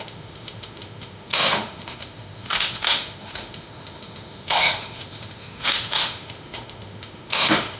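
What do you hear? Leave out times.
Spring-powered Glock 18C replica gel-ball blaster with a metal slide being fired over and over.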